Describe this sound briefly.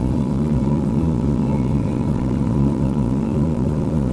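Fiat Ducato van's 160 hp diesel engine and tyre noise heard from inside the cab while driving steadily at low speed.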